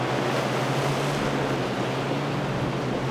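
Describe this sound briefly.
Surf and wind noise over the single Yamaha 250 hp outboard of a Boston Whaler center console running through choppy water. The engine pitch steps up and down.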